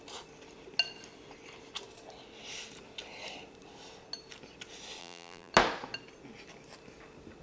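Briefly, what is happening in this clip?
Chopsticks clicking and scraping against a rice bowl as rice is shoveled into the mouth.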